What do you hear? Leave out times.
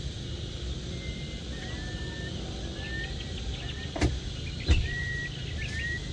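Small birds chirping again and again over a steady low rumble.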